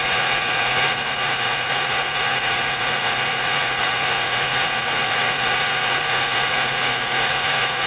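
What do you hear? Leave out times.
Gravity-feed spray gun hissing steadily as it sprays a light coat of clear onto a wheel, with steady whistling tones running through the hiss.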